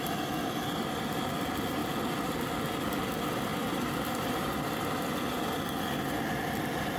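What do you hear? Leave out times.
Handheld butane torch on a gas canister running steadily.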